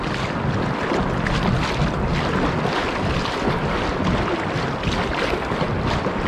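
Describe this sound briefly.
Choppy river water rushing and splashing around a kayak's hull as it rides a fast, rough current, with wind on the microphone.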